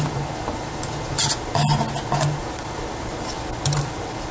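Plastic lens-barrel parts scraping and clicking as they are worked apart with tweezers: a few short, faint scratchy handling noises, the longest a little under two seconds in.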